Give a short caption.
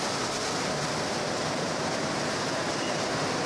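Tunnel car wash machine spraying water, a loud, steady hiss of rushing water that does not let up.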